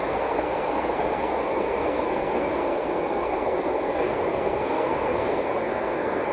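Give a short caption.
Kart engine idling steadily, heard as a dense, even rumble through the kart-mounted camera.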